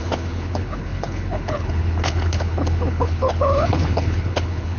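Chickens pecking grain from a hand-held feed tray, their beaks making quick sharp taps, with a few short clucks midway.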